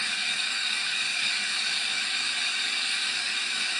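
Cordless drill running steadily, its bit boring a small hole into a 3D-printed ABS plastic part.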